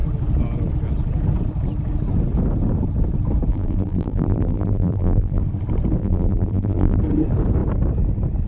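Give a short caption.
Jon boat under way while trolling: a steady low rumble of the outboard motor mixed with wind buffeting the microphone.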